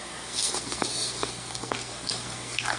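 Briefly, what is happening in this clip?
Crunching bites and chewing of a crisp cracker spread with apple jam: a handful of separate sharp crunches.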